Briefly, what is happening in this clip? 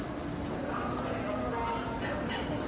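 Arcade ambience: footsteps clicking on a tiled walkway amid the indistinct chatter of passers-by under a covered shopping-street roof.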